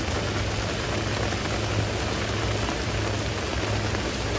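Steady rain falling on the leaves of a calamansi tree, with a steady low hum underneath.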